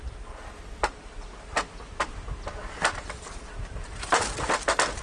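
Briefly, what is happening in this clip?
Long bamboo pole knocking against a wooden shed frame as it is handled.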